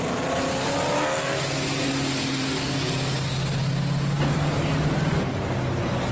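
A 1969 Chevrolet Camaro's engine with a loud exhaust, accelerating past as its pitch rises steadily. Nearly five and a half seconds in, the sound changes abruptly to another classic car's engine at a lower, steady pitch.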